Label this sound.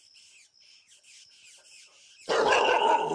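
dog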